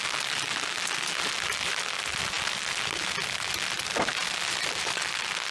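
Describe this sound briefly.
Steady rain falling, heard as an even hiss.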